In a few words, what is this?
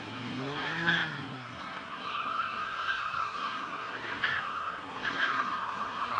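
tire squeal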